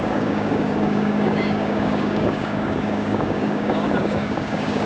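Sea water rushing and splashing along the hull of a wooden schooner under way, with wind buffeting the microphone and a steady low hum underneath.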